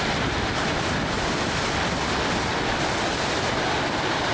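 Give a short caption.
Small surf washing onto a sandy beach, a steady rush with no distinct breaks, mixed with wind noise on the microphone.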